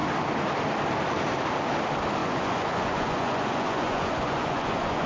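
Steady rushing of a mountain river running past its bank.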